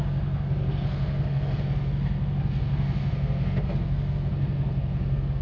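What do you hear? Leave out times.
Land Rover Discovery engine running steadily, heard from inside the cabin as it crawls along a muddy trail.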